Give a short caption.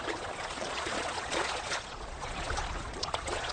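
Shallow stream water running.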